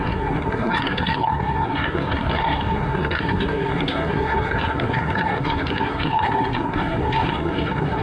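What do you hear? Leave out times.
Steady outdoor background rumble with a faint constant tone running through it and a few scattered short ticks.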